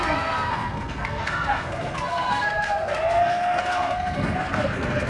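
Rugby spectators shouting and cheering from the sideline, several voices overlapping, one long held call near the middle.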